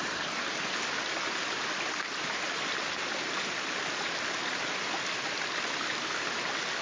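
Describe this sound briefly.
A small stream of water running steadily over a log and rocks close by, a constant trickling flow.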